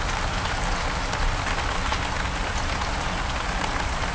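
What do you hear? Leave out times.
Steady rain falling on several kinds of surfaces, an even hiss with a few sharper drop taps scattered through it.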